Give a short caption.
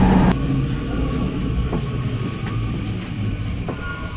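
Electric commuter train running at speed, a loud steady rumble of wheels on rail heard from inside the car.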